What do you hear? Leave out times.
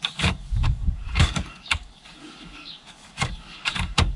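Metal radio removal keys clicking into the release slots of a Ford 6000CD car radio and clinking against each other: a string of sharp, irregular clicks and knocks.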